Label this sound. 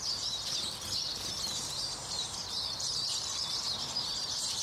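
siskin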